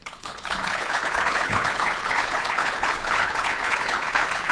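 Audience applauding, building up about half a second in and then holding steady.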